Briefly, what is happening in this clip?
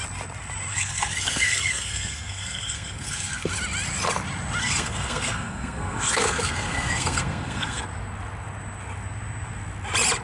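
Small electric RC rock crawler running slowly over rocks, its motor and gears whining faintly, the whine rising and falling with the throttle. A few sharp clicks come from the truck knocking against the stones.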